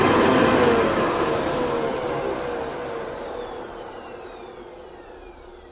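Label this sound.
vacuum cleaner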